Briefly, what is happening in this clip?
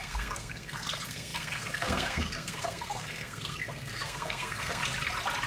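Kitchen tap running onto peeled potatoes as they are rinsed by hand in a wicker basket.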